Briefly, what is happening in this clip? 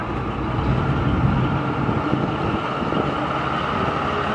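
Narrow-gauge BDŽ Class 75 Henschel diesel-hydraulic locomotive running as it pulls its train past, growing steadily louder.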